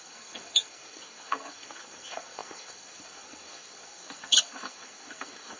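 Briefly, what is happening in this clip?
Tiny high-pitched squeaks from newborn lovebird chicks in the nest, a dozen or so short peeps scattered irregularly.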